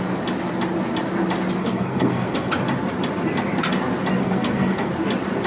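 Bus turn-signal relay clicking steadily, a few ticks a second, while the bus turns left, over the steady low hum of the bus running.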